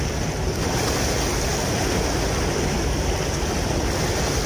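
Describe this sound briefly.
Steady wind buffeting the microphone over the wash of small sea waves against rocks, with no distinct events.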